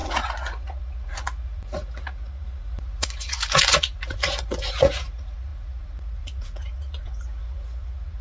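Food packaging being handled: a paper box rustles, then a plastic-wrapped snack packet crinkles with a cluster of clicks about three and a half seconds in. A single sharp knock comes about a second later, and a steady low hum sits under it all.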